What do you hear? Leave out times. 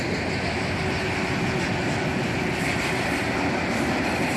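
Norfolk Southern freight locomotive's air horn blowing for a grade crossing.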